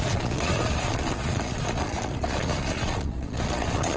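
Nylon fabric of a MoonShade awning and its carry bag rustling and crinkling as they are handled and pulled out, with a few short scrapes.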